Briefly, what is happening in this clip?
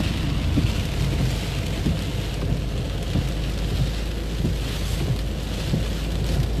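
Heavy cloudburst rain hitting the roof and windscreen of a moving car, heard from inside the cabin over a steady low rumble of road and engine noise.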